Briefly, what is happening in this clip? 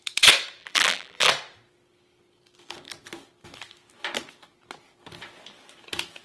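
Aluminium foil tape being ripped off its roll in short, loud tears.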